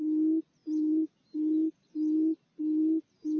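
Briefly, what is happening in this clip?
Barred buttonquail giving its deep booming call.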